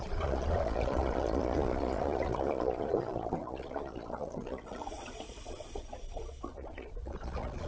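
A steady rush of water, with a brighter hiss joining from about four and a half to six and a half seconds in.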